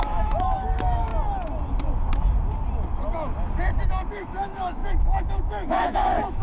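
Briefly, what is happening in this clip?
A football team huddled together, many players shouting and hyping each other up in a loud group cry.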